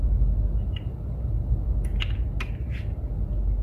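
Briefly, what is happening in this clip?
Light, irregular clicks and taps of hands handling an Arduino board, breadboard and plastic jumper wires, over a steady low background rumble.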